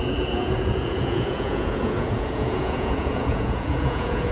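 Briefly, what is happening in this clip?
Keikyu 1000 series electric train with a Mitsubishi full-SiC VVVF inverter accelerating away from the platform: the traction motor whine climbs steadily in pitch over wheel and rail rumble.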